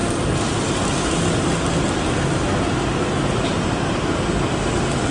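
Thin slices of beef sizzling on the hot grate of a tabletop yakiniku grill, a steady hiss over a steady low rumble.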